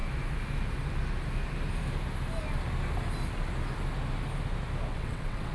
Zhongzheng Rd., Hualien City - Traffic Sound
Standing on the roadside, Traffic Sound
Binaural recordings